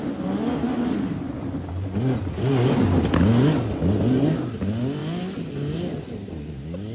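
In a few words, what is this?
side-by-side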